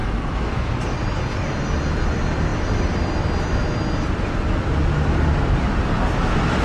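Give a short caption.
Road traffic at a busy intersection: a steady hum of tyres and engines.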